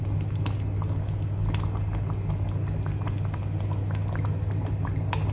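Thick butter chicken gravy simmering in a pan, bubbling with many small pops over a steady low hum, and one louder pop near the end.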